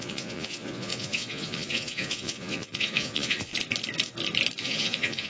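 Mustard seeds spluttering and popping in hot oil in a wide metal pan: a dense, irregular crackle of many sharp pops a second. This is the tempering stage, and it shows the oil is hot enough for the seeds to burst.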